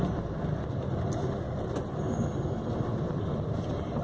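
Steady road and engine noise from inside a moving car in slow traffic, a low hum under an even rush of tyre and wind noise.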